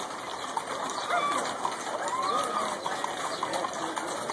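Outdoor street crowd noise as a column of horses passes, with a few shrill rising-and-falling calls about one and a half and two and a half seconds in.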